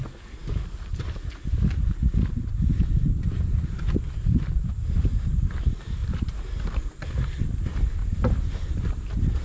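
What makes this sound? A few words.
footsteps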